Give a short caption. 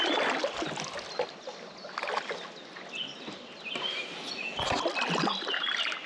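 Kayak paddle strokes dipping and splashing in calm lake water.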